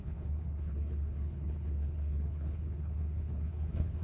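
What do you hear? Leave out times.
Old pickup truck's engine droning at highway cruising speed, heard from inside the cab over tyre and road noise; its pitch shifts a few times.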